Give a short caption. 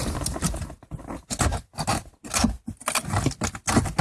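Irregular scraping and rubbing as a car heater core is handled and pushed back into its plastic heater housing under the dashboard, in spurts with a few short pauses.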